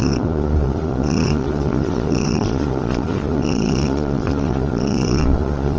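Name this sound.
cat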